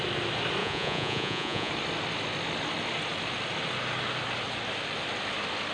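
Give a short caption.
Steady rushing and bubbling of aquarium aeration and water, with a low hum.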